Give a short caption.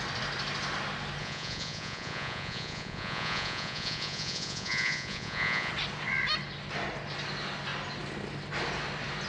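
Zebra finches calling in a cage.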